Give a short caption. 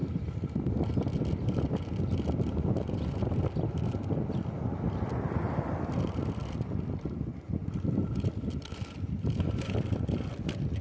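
Wind buffeting the microphone on a moving electric bike at about 13–14 mph, a steady low rumble with scattered light clicks and rattles.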